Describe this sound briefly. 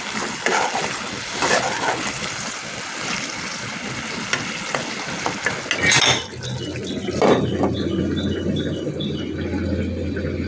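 Metal spatula scraping and tapping in an aluminium pot while Indian olives are fried in spice paste, over a steady sizzle.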